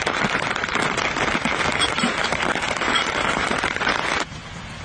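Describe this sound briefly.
Steady rain pattering on the canopy tarp overhead, a dense crackling patter.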